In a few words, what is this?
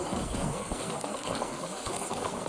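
hose discharge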